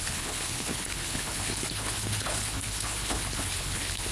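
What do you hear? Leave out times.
Steady rain falling, with individual drops ticking.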